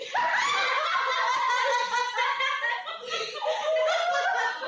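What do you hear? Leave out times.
Loud laughter from people in the room, mixed with bits of indistinct talk.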